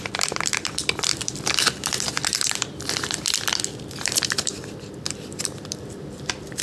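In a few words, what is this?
plastic wrap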